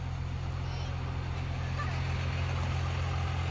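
Dodge Ram pickup's engine idling with a steady low drone, heard from inside the cab.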